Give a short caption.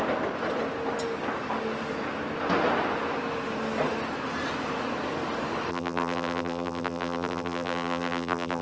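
CAT 340 long-front demolition excavator travelling on its steel crawler tracks: rapid clanking and squeaking of the track links over its running diesel engine.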